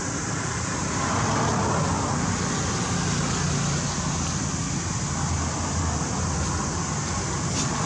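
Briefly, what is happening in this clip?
Road traffic going by.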